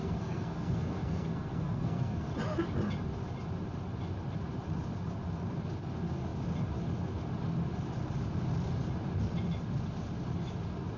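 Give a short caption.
Diesel multiple unit running at speed, heard from the driver's cab.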